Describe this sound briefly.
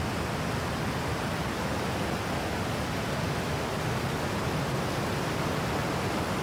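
Mountain stream rushing over rocks, a steady, even rush of water.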